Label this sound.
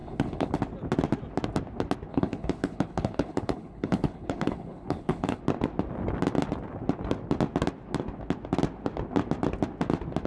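fireworks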